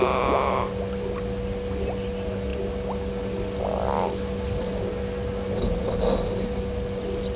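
An animal call: an even-pitched note held for about a second at the start, then a shorter, fainter one about four seconds in. A few faint high chirps come around six seconds, over a steady low hum.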